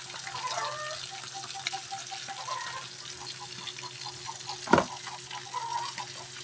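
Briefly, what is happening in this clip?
Oarfish pieces frying in oil in a nonstick pan.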